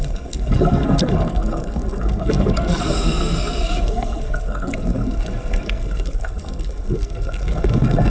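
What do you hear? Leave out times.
Scuba diver breathing through a regulator underwater.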